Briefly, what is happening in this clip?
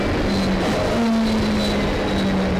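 1964 Hillman Imp race car's rear-mounted inline-four engine heard from inside the cabin under full throttle, its pitch slowly climbing.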